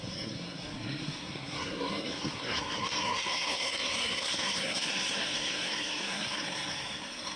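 Remote-control speedboat's motor whining at full speed as the boat races past. The pitch rises and then falls, and the sound is loudest around the middle, with the hiss of its hull and spray.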